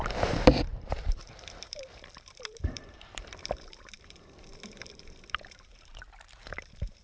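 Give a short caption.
Water sloshing and gurgling around a camera at and just below the sea surface.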